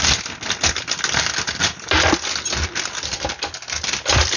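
A plastic kit parts bag crinkling as it is handled and pulled open by hand, with two sharper, louder crackles about one and a half seconds in and again about four seconds in.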